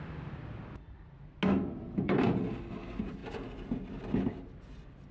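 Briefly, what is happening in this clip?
A metal baking tray knocking and clattering against the rack of a small electric oven as it is slid in. A few light taps come first.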